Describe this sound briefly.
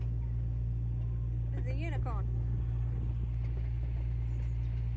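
Miniature railway train's engine running steadily, a loud low drone.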